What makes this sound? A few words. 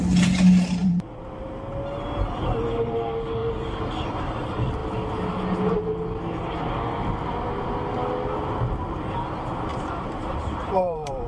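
car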